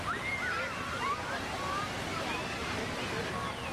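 Crown Fountain water splashing steadily into its shallow pool, an even rush. Children's high voices shout and squeal faintly over it, mostly in the first half.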